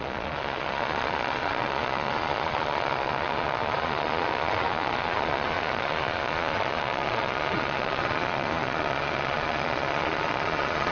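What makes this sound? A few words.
truck engine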